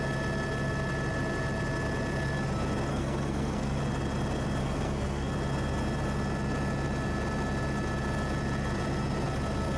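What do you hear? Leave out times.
Helicopter in flight, heard from inside the cabin: a loud, steady drone of rotor and engine, with several constant high tones over a low rumble.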